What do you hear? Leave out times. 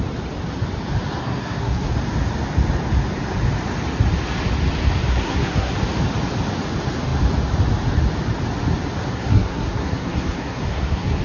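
A steady rushing noise with a heavy, uneven rumble at the low end.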